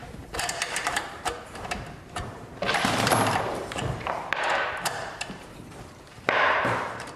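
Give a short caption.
Rapid metallic clicking and rattling from hand-tool work on a steel hose reel, in several short bursts.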